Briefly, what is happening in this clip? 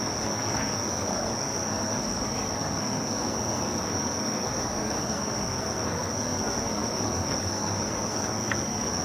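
Insects chirring in one steady, unbroken high trill over faint background hiss.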